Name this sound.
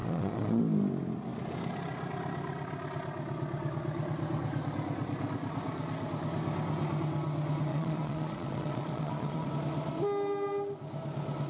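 train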